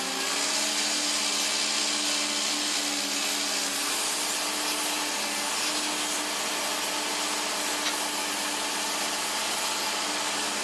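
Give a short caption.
Cat 309 CR mini excavator's C3.3B diesel engine running steadily at working speed while digging, its pitch sagging briefly a few times as the hydraulics take load.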